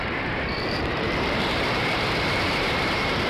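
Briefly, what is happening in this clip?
Loud rushing wind and propeller noise over a small camera mounted on the wing of a Parkzone Radian electric glider in flight, with the high whine of its electric motor rising and falling in pitch.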